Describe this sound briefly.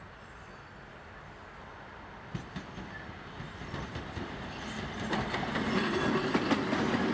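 TEM18DM shunting diesel locomotive passing by.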